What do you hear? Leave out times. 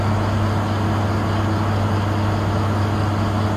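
A steady low hum over a soft hiss.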